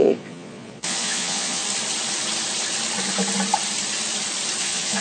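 A cat's yowl breaks off just after the start. About a second in, a shower starts to hiss steadily as its spray falls on a cat sitting in a bathtub, with a few faint short sounds under the hiss.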